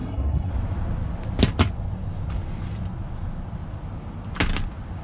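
Steady low rumble inside a vehicle cab, with two sharp knocks close together about one and a half seconds in and another brief pair of knocks near the end.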